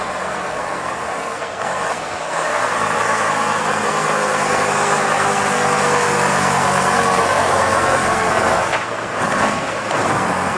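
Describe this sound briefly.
Vintage double-decker buses' diesel engines running as the buses drive by one after another.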